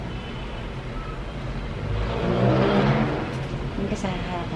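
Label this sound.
vehicle engine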